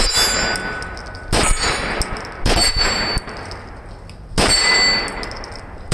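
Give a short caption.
A Ruger PC Carbine 9mm is fired semi-automatically.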